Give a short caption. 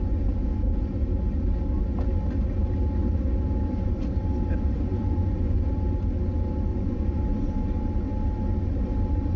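Steady low rumble inside a Boeing 787-9 cabin as the airliner rolls along the ground after landing, with engine and wheel noise and a faint steady whine above it.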